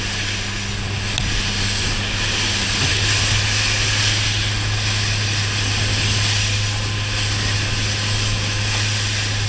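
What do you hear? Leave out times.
A fishing boat's engine running with a steady low hum, under a hiss of wind and sea.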